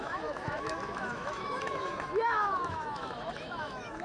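Football spectators shouting "ja!" in celebration, several voices overlapping, with a long drawn-out shout about two and a half seconds in.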